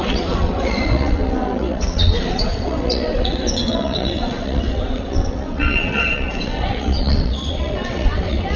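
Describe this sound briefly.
A basketball bounced on the gym floor in short runs of dribbles at the free-throw line, with spectators talking throughout.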